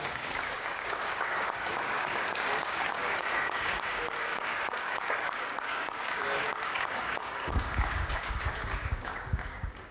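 Audience applauding, with sharp claps standing out in a steady beat of about three a second. The applause fades away about nine and a half seconds in, with a few low thumps near its end.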